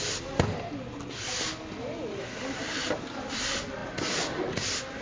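A ridden horse trotting on arena footing: a string of short hissing swishes, irregularly spaced about once a second, with a single sharp click about half a second in.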